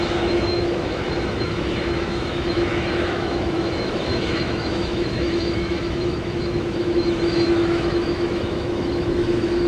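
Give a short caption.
Jet airliner engines running at low taxi power, a steady whine over a low rumble.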